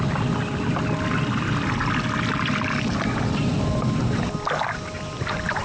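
Water splashing and lapping against a small boat, with a hooked fish splashing and thrashing at the surface near the end.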